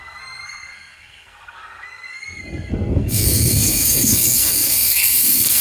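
A faint held film-score tone fades out. About two and a half seconds in, night rainforest ambience starts suddenly: a dense high hiss of insects with short repeating high chirps over low rustling and rumbling.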